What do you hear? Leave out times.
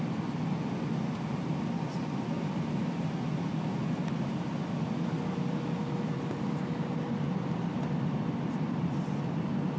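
Steady cabin noise inside an Airbus A321 on final approach with flaps extended: air rushing past the fuselage and the engines running, a deep even rumble with a faint steady hum over it.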